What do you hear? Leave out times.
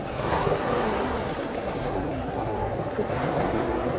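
Ocean surf washing ashore, a faint steady rush that swells and eases.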